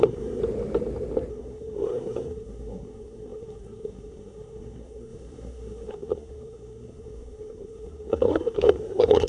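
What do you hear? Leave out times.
Bicycle riding noise picked up by a handlebar-mounted camera.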